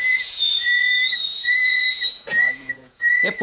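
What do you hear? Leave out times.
A person whistling a string of held, steady notes with short breaks between them.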